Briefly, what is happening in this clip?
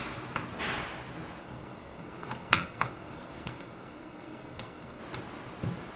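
Keys of a mechanical keyboard with wooden XDA-profile keycaps clacking as they are pressed, in an irregular, sparse run of single presses rather than fast typing.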